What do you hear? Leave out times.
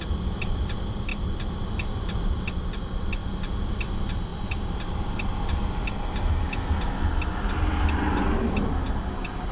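Vehicle's engine running steadily, heard from inside the cab as a deep rumble.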